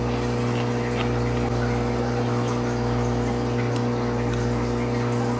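Steady low hum of room tone, with a few faint light clicks of metal utensils while someone eats.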